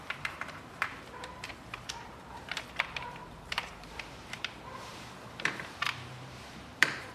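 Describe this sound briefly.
Hand ratchet clicking in quick runs as the bolts holding the spark-plug wire cover are undone. Later the runs give way to scattered single clicks and knocks from the tool and parts.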